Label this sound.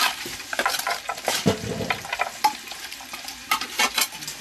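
scraping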